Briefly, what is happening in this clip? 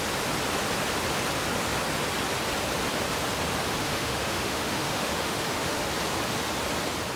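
Steady rush of river rapids pouring over flat rock ledges, an even hiss of water.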